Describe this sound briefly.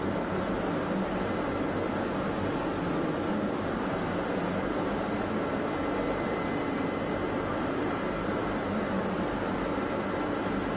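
Steady mechanical hum and hiss of running industrial machinery, with a few faint constant tones on top.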